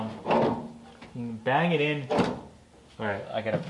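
Steel firewall panel clunking and knocking against the car body as it is worked into place by hand, with one sharp knock a little over two seconds in; men talking under it.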